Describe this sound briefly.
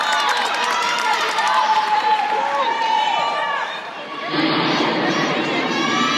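A group of young women shouting and cheering for a gymnast.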